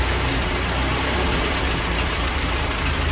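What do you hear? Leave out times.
1947 Ford 2N tractor's four-cylinder flathead engine idling steadily, running on newly installed ignition points and condenser.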